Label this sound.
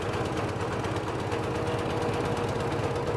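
wood chipper engine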